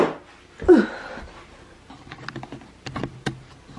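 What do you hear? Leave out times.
Clicks, taps and knocks of hands handling things close to the microphone.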